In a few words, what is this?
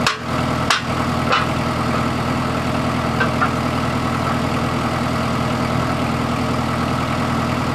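sledgehammer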